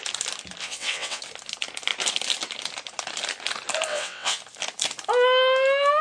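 Plastic blind-bag packets of Squish-Dee-Lish squishy toys crinkling and rustling as they are torn open and handled. Near the end a child's voice holds a loud high note that rises slightly.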